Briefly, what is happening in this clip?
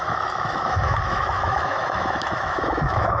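Underwater ambience picked up by a submerged camera.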